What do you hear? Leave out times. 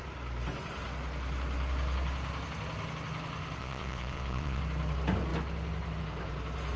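Caterpillar 320L crawler excavator's diesel engine running while the boom and bucket are worked.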